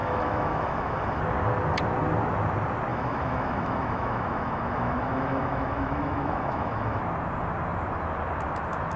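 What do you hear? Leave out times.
Steady outdoor urban traffic noise with a low hum.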